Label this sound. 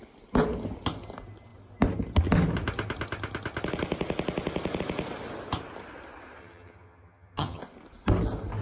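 machine gun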